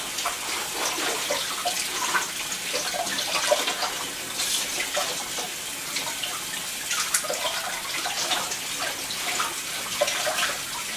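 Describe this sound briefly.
Kitchen tap running onto a raw pigeon as it is rinsed by hand in the sink, water splashing on the bird and hands.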